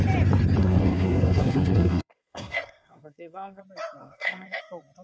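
Wind buffeting the microphone, loud and heavy in the lows, cutting off abruptly about two seconds in. It is followed by a run of quieter short calls.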